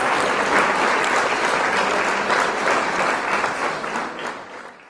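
An audience applauding, many hands clapping at once, fading out near the end.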